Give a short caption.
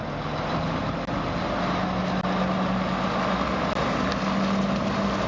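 Heavy trucks' diesel engines running in a yard.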